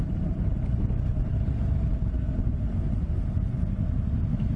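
Honda NC750X motorcycle cruising at a steady speed: a dense low wind and road rush on the microphone with a faint steady engine hum, no changes in speed.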